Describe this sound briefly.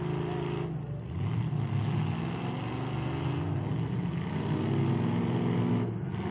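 Demolition derby cars' engines revving hard in repeated rising and falling surges as the cars push against each other.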